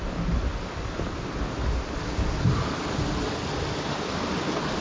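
Steady rushing of a mountain stream, with a few soft footstep thumps in the first few seconds.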